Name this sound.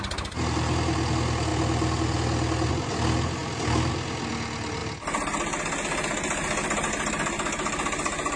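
tractor engine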